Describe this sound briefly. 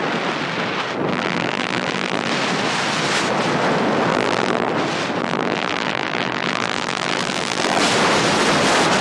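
Loud wind rushing over the microphone of a camera riding a steel roller coaster, swelling and easing in waves as the train's speed changes.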